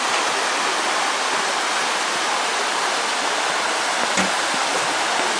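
Steady rushing of a multi-tiered mountain waterfall pouring down a rock face, with one brief click about three and a half seconds in.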